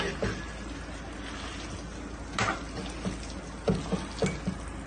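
Metal spoon stirring boiled chickpeas through a thick masala in a metal kadhai: soft moist stirring with scattered clacks of the spoon against the pan, the sharpest about two and a half seconds in.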